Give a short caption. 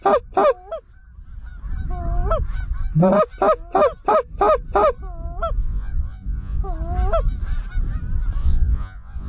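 Canada goose calls blown in fast runs of clucks and honks, four loud rounds of rapidly repeated notes that break from low to high. Fainter honking from a flock of Canada geese carries between the runs, over a low wind rumble.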